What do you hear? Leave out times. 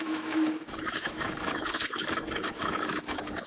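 Insulation cutting knife scraping through a polyiso rigid foam board in faint, scratchy strokes with short pauses between them.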